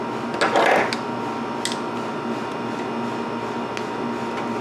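Fingers handling wires inside a metal amplifier chassis: a short rustling scrape about half a second in and two small clicks later. A steady hum runs underneath.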